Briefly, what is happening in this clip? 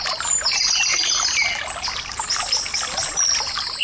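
A bird singing in bouts of rapid, high trilled phrases, over a steady hiss full of faint clicks.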